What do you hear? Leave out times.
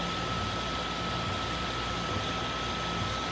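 Mitsubishi EA12E die-sink EDM running, its electrode submerged in the churning dielectric oil of the work tank: a steady machine hiss and hum with a constant high whine.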